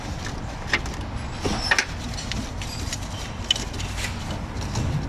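A wrench clinking and clicking against metal as it turns a bolt: a few sharp clicks and knocks, loudest about one and two seconds in, some with a brief metallic ring, over a low steady hum.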